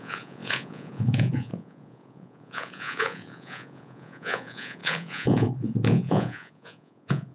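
Scissors snipping through a folded stack of tissue paper in a run of crisp cuts, with the paper rustling. A few louder, dull thumps fall about a second in and around five and a half seconds in.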